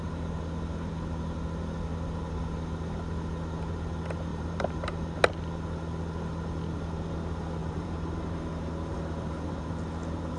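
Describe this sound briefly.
Steady mechanical drone of the Ekomobiili wood gasifier's heat-up fan running at constant speed, a hum with several steady overtones, while the gasifier warms up and its gas starts to burn at the igniter.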